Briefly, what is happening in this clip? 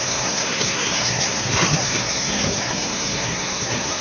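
Hailstorm: hail and rain pelting down without letup, a dense patter of small impacts over a steady hiss.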